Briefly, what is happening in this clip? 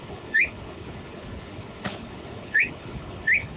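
Indian peafowl chick peeping.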